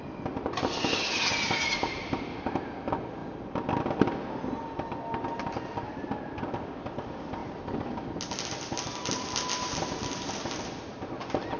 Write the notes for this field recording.
This year it was more firecrackers and bangers instead of fireworks rockets.